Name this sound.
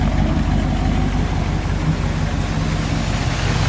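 truck engine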